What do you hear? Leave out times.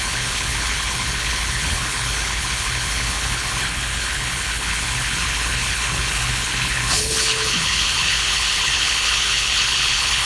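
Steady hiss, like rushing air, over a low electrical hum from a gantry machine whose head is fed by a hose. It grows slightly louder later on.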